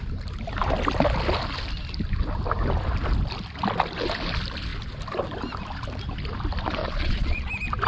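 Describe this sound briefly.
Kayak paddle strokes splashing in the water at an uneven pace over a steady low rumble.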